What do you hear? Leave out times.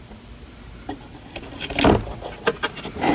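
Small tabletop handling noises while working on a plastic scale model.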